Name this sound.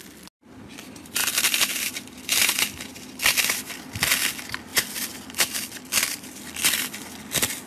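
slime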